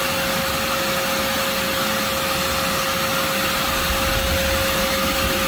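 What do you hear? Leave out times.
Shop vacuum running steadily with a constant whine, its hose sucking yellow jackets from the entrance of a ground nest.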